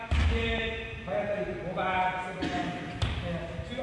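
One sharp strike with a heavy thud on the gym floor about a third of a second in: a kendo demonstration hit, a shinai strike with a stamping step. Men's voices run around it.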